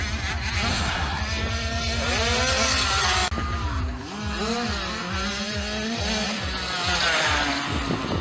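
Engines of small youth motocross bikes revving up and down as they race, several pitches rising and falling over one another.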